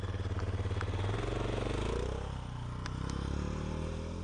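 Motorcycle engine running under way, its pitch shifting and gliding about one and a half seconds in, with a brief drop in sound about four seconds in before it picks up again.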